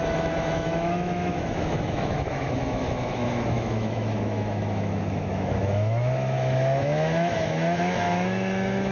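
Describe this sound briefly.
Arctic Cat Jag 440 snowmobile's two-stroke engine running steadily under way.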